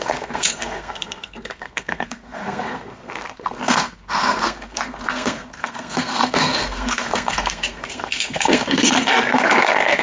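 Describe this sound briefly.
Clear plastic blister pack and its paper backing crinkling, crackling and tearing as they are handled and cut open with a utility knife, in irregular clicks and rustles.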